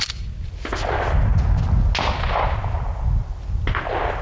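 Gunshots: two sharp cracks about two seconds apart, over a steady low rumble and hiss.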